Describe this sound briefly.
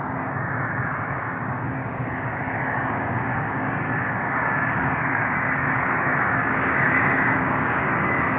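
Airbus A350-900 jet airliner on landing approach: a steady jet rumble growing slowly louder.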